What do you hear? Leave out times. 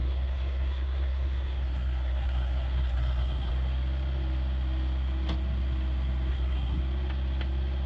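Bobcat S175 skid steer loader's diesel engine running steadily, with a steady high whine over the low engine note.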